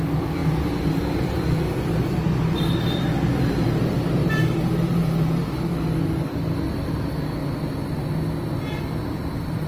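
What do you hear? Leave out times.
Refrigeration compressor running with a steady low hum under a thin high whine, pumping through the capillary tube under test while the gauges read its pressure.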